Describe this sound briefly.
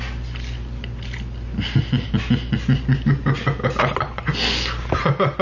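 A man chewing a mouthful of jollof rice, with faint mouth clicks.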